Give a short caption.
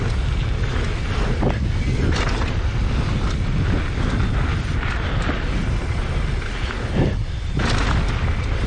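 Wind buffeting the microphone of a mountain bike rider's camera at speed on a fast descent, a steady low rumble under the rush of tyres on the trail. Occasional sharp knocks come through, about a dozen across the run.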